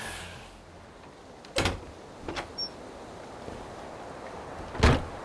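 Two sharp knocks: a lighter one about one and a half seconds in and a much louder one about four and a half seconds in, with a couple of small clicks between them.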